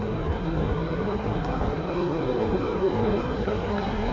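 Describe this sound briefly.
Gyroor Urban Max C1 electric scooter under way.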